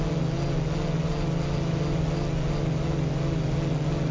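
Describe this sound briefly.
DJI Phantom quadcopter's four electric motors and propellers, heard from the GoPro mounted on it.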